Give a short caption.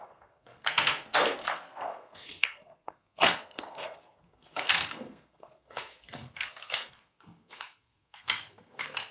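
Small magnetic balls clicking, rattling and snapping together as sheets of them are pulled apart and lifted by hand, with a stiff plastic sheet slid against them.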